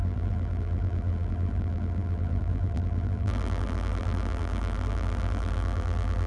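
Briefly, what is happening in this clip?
Diesel engine of a 2006 Bobcat 331G mini excavator idling steadily.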